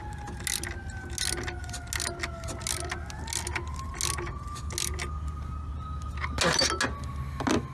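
Ratchet wrench tightening the idler pulley bolt on a serpentine belt drive, clicking in short strokes about every three quarters of a second. Near the end comes a louder metallic clatter and a single sharp knock.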